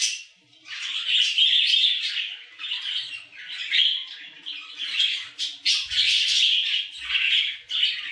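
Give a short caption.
Budgies (budgerigars) chirping and warbling in a dense, almost unbroken stream of chatter.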